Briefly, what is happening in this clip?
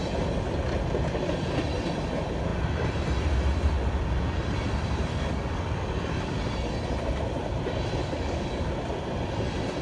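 Loaded coal hopper cars of a heavy freight train rolling past.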